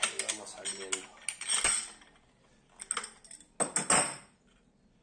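Adjustable wrenches clinking and clanking against the hub motor's steel axle and nut as the nut is worked loose. There is a quick run of metal clinks with a sharp clank a little after one and a half seconds in, then another group of clanks around three and a half seconds in.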